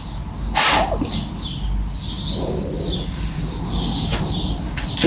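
One short, hard puff of breath blown through a straw about a second in, blasting a pool of wet acrylic paint outward across the canvas. Birds chirp faintly throughout.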